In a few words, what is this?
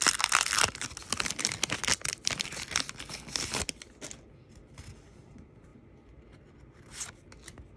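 foil wrapper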